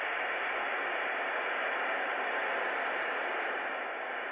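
Open-squelch hiss from a VIC-3 intercom control station's speaker, turned up until it is blasting loud. The hiss is steady and even, with the squelch switched off.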